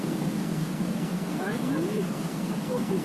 Recordist: Saso Puckovski
Description: Sunny day at the peak of the dune, about 40m from the Sun Dial. Tourists, wind and bush crackling noises. Recorded with ZOOM H2N Handy Recorder.